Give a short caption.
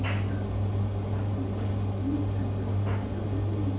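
A steady low hum, with three faint short noises over it.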